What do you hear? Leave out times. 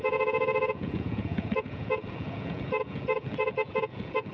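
A motorcycle riding along with steady engine and wind noise, while a horn honks.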